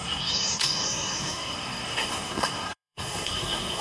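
Outdoor ambience in overgrown woodland with a few faint bird chirps and one sharp click about a second in. The sound drops out completely for a moment about three seconds in.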